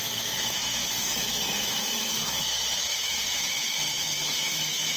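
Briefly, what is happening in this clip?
Vertical band saw running steadily, its blade cutting through small blocks of wood with a continuous high-pitched noise.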